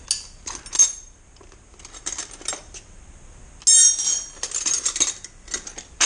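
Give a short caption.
Steel combination wrenches clinking and rattling against each other as they are picked through and lifted from a plastic wrench rack.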